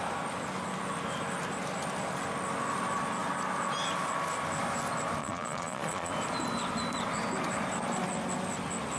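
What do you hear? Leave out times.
A steady distant engine drone, even in level, with a faint steady hum in it.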